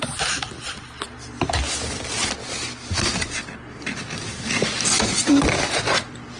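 Handling noise from working at toy packaging with scissors and moving the recording device: scattered rustles, scrapes and clicks, with a few sharp knocks about five to five and a half seconds in.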